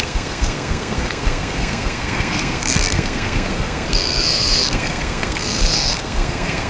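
Wind buffeting the microphone in low thumps while a small hooked fish is played on an ultralight spinning outfit, with three short high hissing bursts about two and a half, four and five and a half seconds in.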